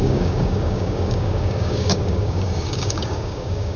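Steady low rumble of a car driving, heard from inside the cabin, with a few faint clicks.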